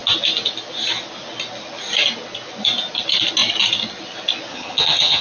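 Computer keyboard typing: faint, irregular key clicks, with a quicker run of keystrokes about four and a half seconds in.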